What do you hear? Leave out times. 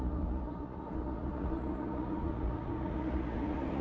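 Electric bike's motor whining at a steady pitch while cruising, over wind and road rumble.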